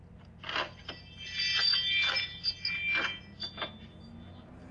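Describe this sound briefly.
A bunch of metal keys clicking and jingling: several sharp clicks.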